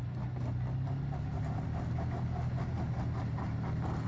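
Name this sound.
SUV engine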